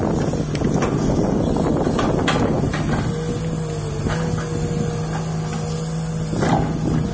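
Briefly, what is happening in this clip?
Sumitomo SH210 hydraulic excavator's diesel engine running steadily while it digs, with scattered knocks and scrapes as the bucket works the soil.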